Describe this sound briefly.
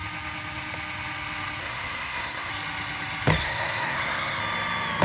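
Power drill with a hole saw bit boring a hole through a plastic car door panel. It runs in several pulls of the trigger: short blips.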